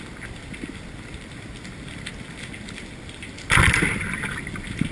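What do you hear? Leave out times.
Band-powered speargun firing underwater, heard through the camera's waterproof housing.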